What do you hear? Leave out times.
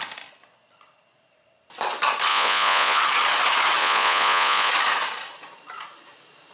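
Dozens of empty cardboard toilet paper tubes tumbling and clattering onto a wooden floor, a dense rattle of many light knocks.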